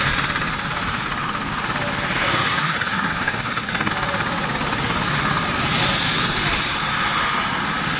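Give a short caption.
Eurocopter AS332 Super Puma twin-turbine helicopter running with its rotor turning: a steady high turbine whine over the rotor's noise.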